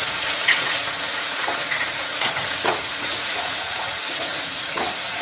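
Black cumin, mustard paste, green chilli paste and freshly added turmeric sizzling in hot oil in a nonstick wok, with a steady hiss. A wooden spatula stirs them and knocks against the pan a few times, loudest about two seconds in.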